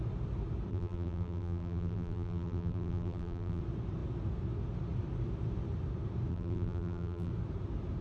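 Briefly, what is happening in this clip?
Steady low rumble of a moving car's tyres and engine, heard inside the cabin while driving on a motorway.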